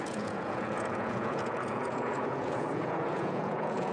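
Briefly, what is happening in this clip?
Jet engine noise from a Blue Impulse formation of Kawasaki T-4 jet trainers flying overhead.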